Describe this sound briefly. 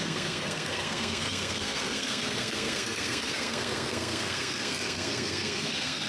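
A model railway locomotive running along the track: its electric motor and wheels on the rails make a steady whirring rumble that swells and eases as it moves nearer and farther.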